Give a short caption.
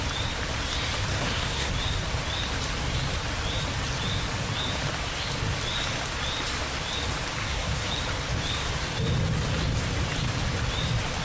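Steady heavy rain falling.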